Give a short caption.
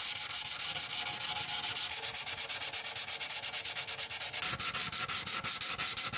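Hand-rubbing and sanding on the steel blade of an old meat cleaver, in quick, even back-and-forth strokes. There are two long runs with a short break between them; the later strokes are sandpaper drawn along the edge to take off its sharpness.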